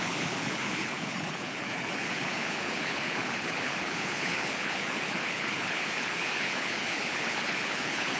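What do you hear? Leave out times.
Ocean surf breaking and washing up a sand beach, a steady rushing noise.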